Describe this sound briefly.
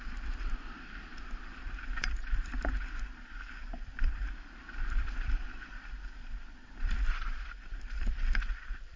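Wind buffeting a helmet camera's microphone during a fast mountain bike descent on a dirt trail, a loud steady rumble with the rattle of the bike over rough ground.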